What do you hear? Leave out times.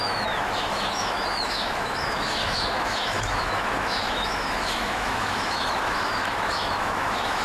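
Herring gull chicks peeping with thin, falling whistles over and over.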